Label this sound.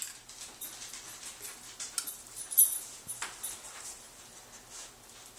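egg cracking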